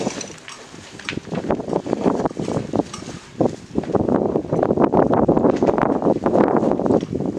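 Outdoor sound of a group of hikers moving over rock: indistinct voices, rustling of clothing and gear, and wind on the microphone, growing louder and denser about halfway through.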